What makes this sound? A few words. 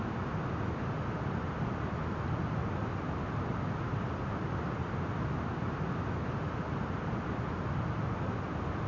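notification chime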